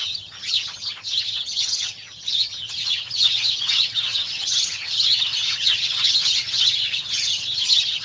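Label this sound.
bird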